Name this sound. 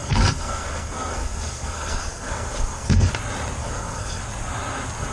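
fuel tank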